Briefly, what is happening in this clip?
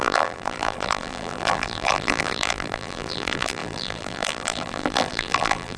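Plastic clicks and snaps from a trail camera's battery cover and housing being fitted and handled.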